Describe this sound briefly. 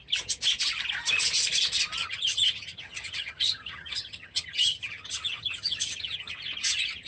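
A flock of budgerigars chattering and warbling continuously, with many short, sharp chirps over the twittering.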